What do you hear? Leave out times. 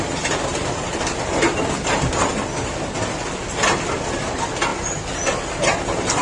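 Close-up eating sounds of a person eating rice and fried fish by hand: chewing and wet mouth smacks, with fingers working rice on a steel plate, as a string of irregular soft clicks.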